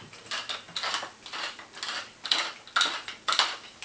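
A tall wooden pepper mill grinding pepper in quick, repeated twists, about two or three rasping grinds a second.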